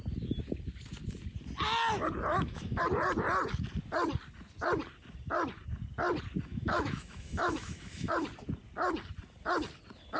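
German Shepherd barking steadily at the protection helper, about two barks a second, starting about one and a half seconds in: the dog is guarding the helper after letting go of the sleeve.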